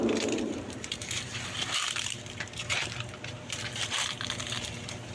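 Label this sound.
leaves crunching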